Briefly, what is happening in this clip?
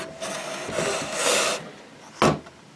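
A plastic mini ammo can being handled and set down on a table: rubbing and sliding noise.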